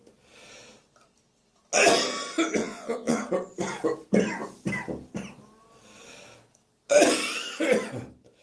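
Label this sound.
cough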